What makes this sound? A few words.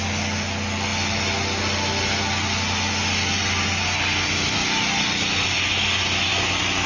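machinery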